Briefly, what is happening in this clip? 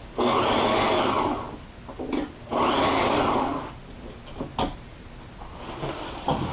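Sewing machine stitching a foam-backed vinyl upholstery panel.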